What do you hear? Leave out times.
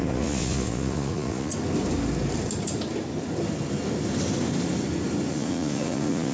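A MAZ-105 articulated city bus under way, heard from inside the passenger cabin.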